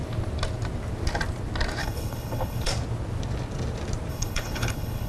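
Scattered light clicks and taps of bolts and washers being fitted and hand-screwed into a game table's leg panels, with one sharper knock about two and a half seconds in.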